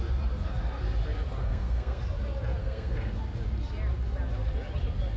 Washington Park, S Dr Martin Luther King Jr Dr, Chicago, IL, USA - African Fest 1
Recorded on Zoom H2 with in ear binaural mics
This is recording took place at the African Festival of the Arts on Labor Day Weekend 2012
3 September 2012